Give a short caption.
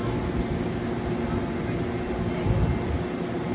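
Amtrak passenger train moving slowly past at low speed: a steady mechanical drone with a constant low hum.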